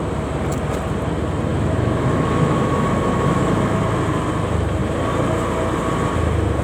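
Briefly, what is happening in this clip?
Steady traffic noise heard from a moving motorcycle: its own engine and tyre noise with other motorcycles and cars running alongside in dense evening traffic.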